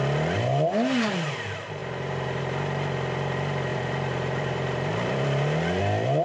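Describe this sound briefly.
2016 Yamaha R6's 599 cc inline-four, breathing through an Arrow titanium slip-on exhaust, idling steadily.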